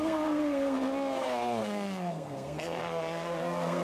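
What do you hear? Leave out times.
Hill-climb race car engine at hard throttle, its pitch climbing in long pulls and dropping sharply several times as the driver shifts or lifts for corners.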